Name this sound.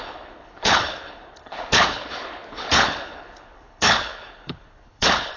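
pistol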